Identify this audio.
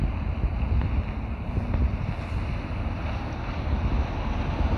Soundscapes > Urban
An electric bus passing the recorder in a roundabout. The sound of the bus tires can be heard in the recording. Recorded on a Samsung Galaxy A54 5G. The recording was made during a windy and rainy afternoon in Tampere.